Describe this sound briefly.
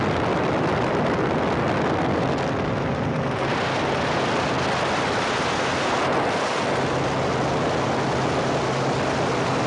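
Open-cockpit light aircraft in flight: a steady engine drone under heavy rushing wind on the microphone.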